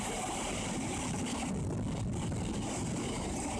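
Freight train cement tank wagons rolling past at speed: a loud, steady rumble and rush of steel wheels on rail, with faint clicks.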